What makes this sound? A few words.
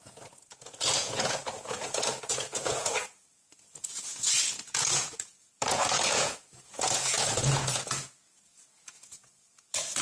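die-cutting machine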